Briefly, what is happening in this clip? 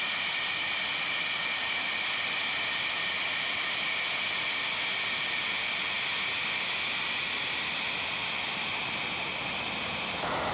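English Electric Lightning's twin Rolls-Royce Avon turbojets running on the ground: a steady jet noise with high-pitched whine tones.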